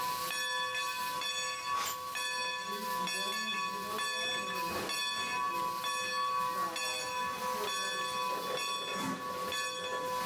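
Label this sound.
steam locomotive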